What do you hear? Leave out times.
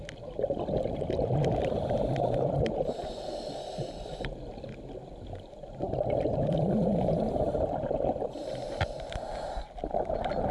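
Scuba diver breathing through a regulator underwater.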